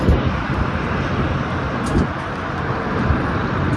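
Steady hum of city road traffic heard from above, with a few brief low rumbles of wind on the microphone.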